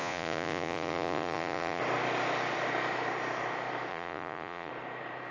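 Suzuki Burgman maxi-scooter riding past and away down the road. Its engine and tyre noise is loudest about one and a half seconds in, then slowly fades.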